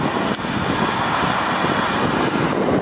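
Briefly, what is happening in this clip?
Jet airliner engines running loud and steady on the runway, with a high fan whine above the rumble: first a Boeing 737 MAX.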